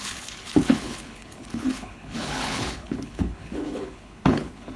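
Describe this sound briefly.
Handling noises: rustling, with a few sharp knocks as stiletto high heels are set down on a cardboard shoebox lid.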